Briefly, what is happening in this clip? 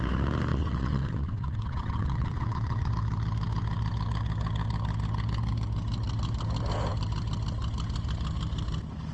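1983 GMC K2500 pickup's engine running as the truck drives, loud and steady with an even firing pulse.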